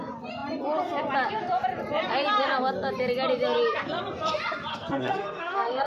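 Several women's voices talking over one another, with no other sound standing out.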